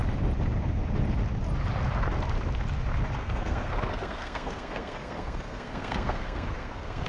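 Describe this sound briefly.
Wind rushing over the microphone during a fast mountain-bike descent: a continuous loud low rumble with the clatter and knocks of the bike over rough ground.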